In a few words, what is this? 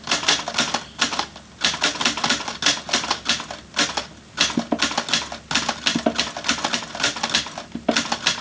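typewriter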